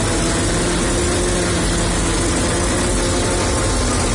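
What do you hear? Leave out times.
Fortschritt E-281 self-propelled forage harvester working through standing maize, heard from inside its cab: a steady, unbroken machine drone with a humming tone that wavers slightly in pitch.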